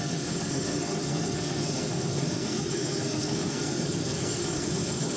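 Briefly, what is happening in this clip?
Robinson R66 Turbine helicopter running on the ground at idle, its main rotor turning with a fast, steady beat over a steady high whine.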